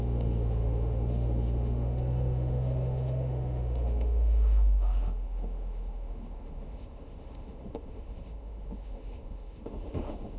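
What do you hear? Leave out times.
Jeep Wrangler JK's V6 engine working up a dirt trail at low speed. Its pitch steps up and down several times with the throttle.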